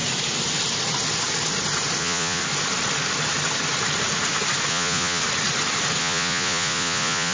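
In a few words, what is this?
stream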